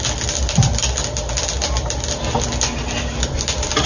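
Fried rice with pork tocino crackling in a pan: rapid, irregular light ticks, with one dull thump about a second in.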